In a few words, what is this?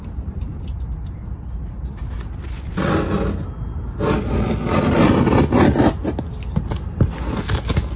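plastic wrap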